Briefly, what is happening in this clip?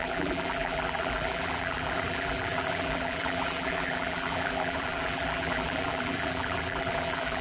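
Steady hiss with a thin high whine and a lower steady tone and hum underneath: the background noise of an old analog video recording, unchanging throughout.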